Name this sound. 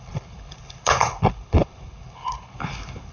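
jewelry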